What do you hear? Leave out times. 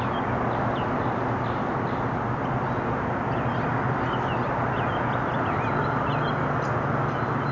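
Distant Sikorsky S-76 helicopter flying away, a steady low drone under even outdoor background noise, with small birds chirping now and then.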